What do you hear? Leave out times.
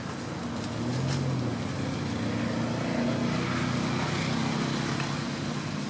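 Steady outdoor background noise.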